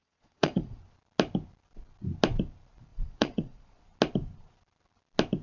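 Computer mouse button clicking, seven faint sharp clicks roughly a second apart, each with a soft low knock after it.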